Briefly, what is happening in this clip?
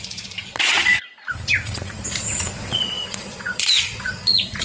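Birds chirping over a low steady hum.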